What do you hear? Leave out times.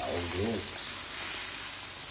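Fish roe and innards sizzling in hot oil in an aluminium wok, stirred and scraped with a wooden spatula.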